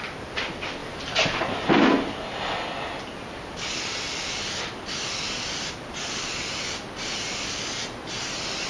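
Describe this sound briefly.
Aerosol can of Plasti Dip hissing in short, repeated spray bursts.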